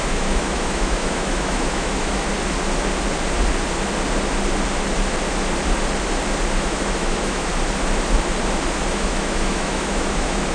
room tone quiet cellar with distant noises
recorded with Sony PCM-D50, Tascam DAP1 DAT with AT835 stereo mic, or Zoom H2